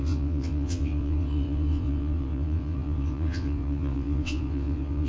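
Steady low hum of a running appliance, with a few faint clicks from an egg being cracked and its shell halves handled.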